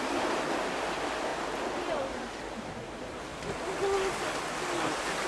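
Steady rush of churning water in a river lock chamber.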